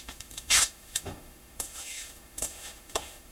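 Hands rubbing and pressing duct tape down over aluminium foil on a glass plate: a series of short rustling, crinkling scrapes, the loudest about half a second in.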